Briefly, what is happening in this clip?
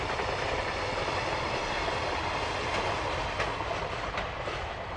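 An EH500 electric locomotive passes at speed with a freight train. A steady whine.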